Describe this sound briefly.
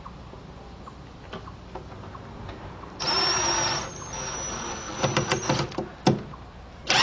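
Cordless drill driving 3-inch screws at an angle into a 2x4 roof truss.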